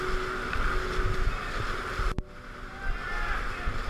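Whitewater rapids rushing and churning around a kayak, heard close up from a camera at the kayak's bow, with irregular low buffeting on the microphone. A sharp click about two seconds in, with a brief drop in level.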